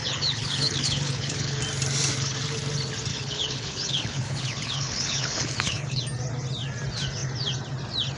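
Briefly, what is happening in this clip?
Birds chirping in many short, quick falling notes, over a steady low hum.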